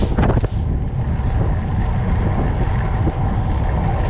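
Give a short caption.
Wind rushing over the microphone of a camera on a moving road bike, together with the bike's tyres rolling on tarmac: a steady, loud rush.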